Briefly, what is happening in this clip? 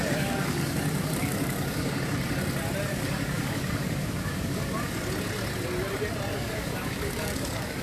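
Meter-gauge passenger train pulling away and picking up speed, heard from a coach window: the YDM4 diesel locomotive's engine working under acceleration ahead, mixed with the steady running rumble of the coaches.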